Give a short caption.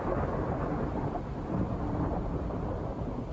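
Thunder rolling after a nearby lightning strike, with the hiss of heavy rain.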